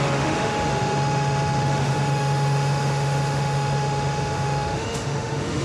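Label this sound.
bus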